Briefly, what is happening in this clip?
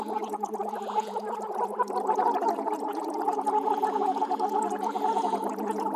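A woman's voice holding several low sung notes together with a fast, bubbling, gargle-like flutter through them, an extended vocal technique.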